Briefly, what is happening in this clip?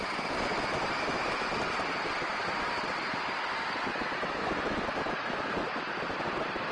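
Biplane's engine and propeller running at high power, under a heavy rush of wind over the microphone.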